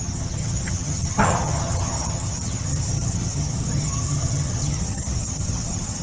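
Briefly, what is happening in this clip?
Steady high-pitched insect trill over a low background rumble.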